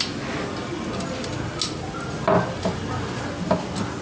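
Small handheld tube cutter being turned around a copper tube to cut it, with faint scraping and a few light metal clicks, one sharp click about two seconds in and a short metallic ring just after.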